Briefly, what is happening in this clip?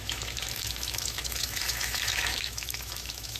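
Panko-breaded pork cutlets deep-frying in a pot of hot oil.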